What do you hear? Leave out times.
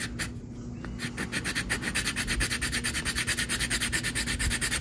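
Coarse sandpaper rubbed in quick back-and-forth strokes over the edge of a plastic model car seat, knocking down a step at the seam.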